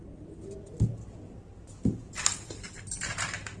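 Scissors snipping macrame cord, two sharp snips about one and two seconds in. Then plastic beads clink and rattle against each other and a dish as they are picked up.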